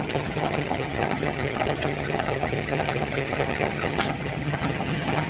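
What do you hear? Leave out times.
Vintage stationary hit-and-miss gas engines running, a steady, rapid mechanical clatter of their valve gear and firing.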